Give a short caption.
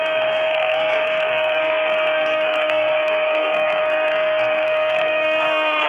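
Radio football commentator's drawn-out goal cry.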